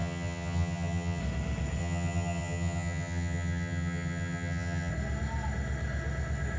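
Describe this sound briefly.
Pakistan Railways AGE-30 diesel-electric locomotive running close by: a heavy, rhythmic engine throb with a steady high whine over it.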